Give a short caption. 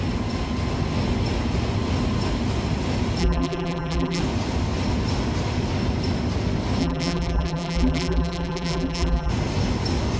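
Loud, steady engine-room machinery noise: a constant dense rumble with a few faint, steady whines on top, unbroken throughout.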